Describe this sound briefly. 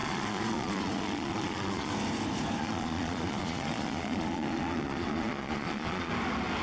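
Engines of a field of modified stock race cars running at racing speed close past the grandstand, a dense steady roar with passing pitches that rise and fall.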